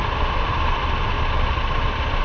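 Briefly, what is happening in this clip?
Motorcycle engine running steadily.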